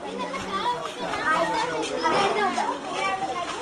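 A group of children shouting and chattering, many voices overlapping at once with no clear words.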